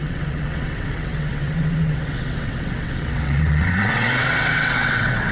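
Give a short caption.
Land Rover Discovery Td5's five-cylinder turbo-diesel engine pulling steadily through deep mud.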